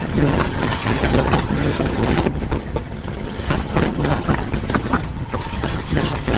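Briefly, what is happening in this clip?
Mountain bike riding down a rough, rocky trail at speed: tyres over loose shale, with a continuous low rumble and a constant clatter of knocks and rattles from the bike.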